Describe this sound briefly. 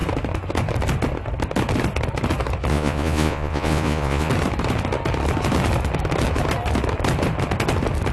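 Fireworks display in a rapid barrage.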